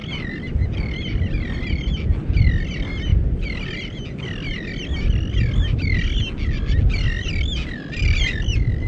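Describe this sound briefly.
A flock of birds chirping.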